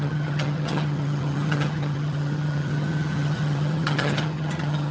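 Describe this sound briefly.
Heavy diesel demolition machinery running steadily, with repeated crashes and knocks of debris as the building is torn down.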